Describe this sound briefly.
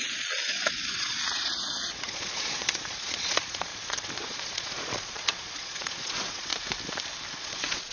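Campfire crackling with sharp pops under meat patties sizzling on a wire grill grate.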